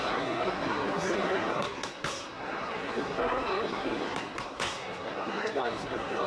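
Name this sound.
focus mitts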